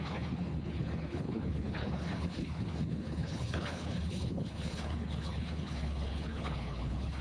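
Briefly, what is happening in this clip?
Diesel engines of a Hitachi hydraulic excavator and dump trucks running steadily.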